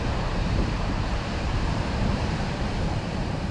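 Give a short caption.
Steady rushing noise of wind buffeting the microphone over fast-flowing water, with no distinct events.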